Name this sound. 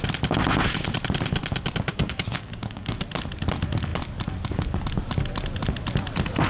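paintball marker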